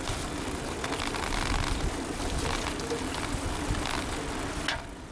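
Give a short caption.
Bicycles rolling along a paved path.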